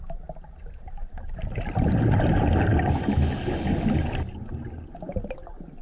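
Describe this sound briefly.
A scuba diver's exhaled breath bubbling out of the regulator underwater, in three long bursts.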